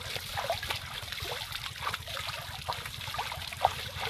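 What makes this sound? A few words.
cast net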